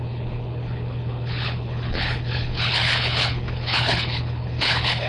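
Irregular rustling and scraping of plastic parts being handled, starting about a second in, over a steady low hum.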